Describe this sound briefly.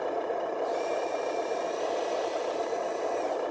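Remote-control dump truck running with a steady mechanical drone and rattle as its hydraulic ram tips the gravel-laden bed.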